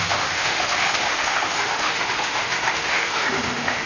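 A large seated audience in a hall applauding: dense, steady clapping.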